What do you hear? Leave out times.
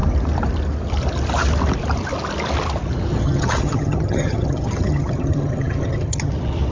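A steady low rumble with moving water, and a few scattered brief clicks.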